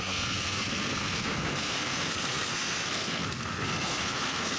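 Ford Ranger's WL-T turbodiesel pulling hard under full throttle, nearly buried in a loud, steady rush of wind buffeting the microphone at the open window.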